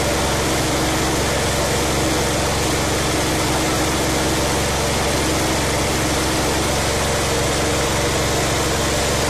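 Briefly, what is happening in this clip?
A 17 hp GX420-type single-cylinder engine fitted with an LPG conversion kit runs steadily, driving a mini paddy huller that is milling rice, so the engine's drone is mixed with a dense, even milling noise.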